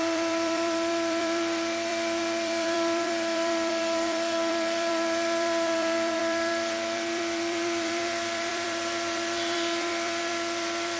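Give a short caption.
Electric router running at full speed.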